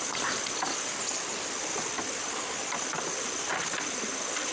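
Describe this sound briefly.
Steady high-pitched insect drone, with scattered light clicks and knocks of bamboo poles and lattice being handled.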